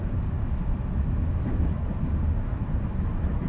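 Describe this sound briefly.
Passenger train running, heard from inside the passenger car: a steady low rumble of the wheels on the track.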